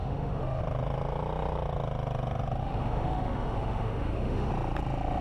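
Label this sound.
motorcycle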